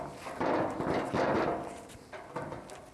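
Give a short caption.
Left-cut aviation snips cutting through the sheet steel of a 1956 Chevy fender, with a crunching snip at each squeeze of the handles. There are about eight cuts at an uneven pace.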